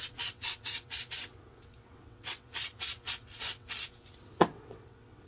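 Quick rubbing strokes, about five a second, in two runs with a pause between them, followed by a single sharp click.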